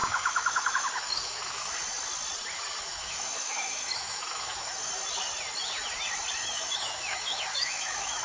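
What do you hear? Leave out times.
Outdoor nature ambience: a steady high-pitched insect drone.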